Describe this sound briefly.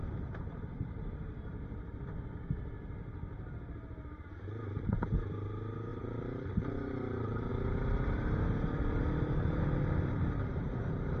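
Yamaha R3 parallel-twin motorcycle engine accelerating through the gears.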